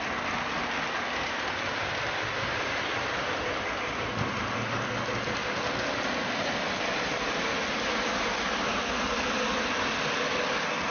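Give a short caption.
Model steam locomotive and train running on the layout track: a steady mechanical whir and clatter of the motor, gears and wheels on the rails.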